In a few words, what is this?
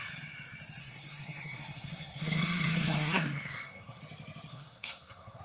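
motorcycle engine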